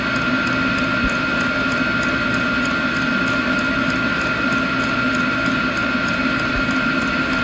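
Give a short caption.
Chinese diesel air heater running at its maximum heat setting together with an inline duct fan: a steady whirring rush with a constant high whine.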